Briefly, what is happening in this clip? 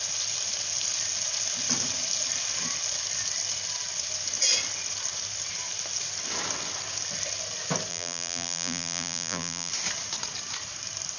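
Sliced onions frying and sizzling in oil in a pan, stirred with a wooden spatula that knocks and scrapes against the pan a few times.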